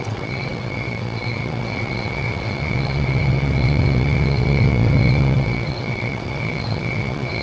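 Crickets chirping, a steady pulsed trill about twice a second, over a low rumble that swells in the middle and then eases off.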